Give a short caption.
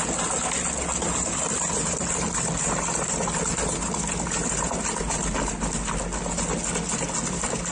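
A rag scrubbed and swished by hand in foamy soapy water in a plastic basin, giving continuous irregular sloshing and splashing, with a steady low hum underneath.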